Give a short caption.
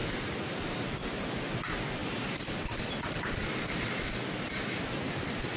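Small, sharp metal clicks of a ball-end hex wrench working the engine mounting screws out of the motor mount.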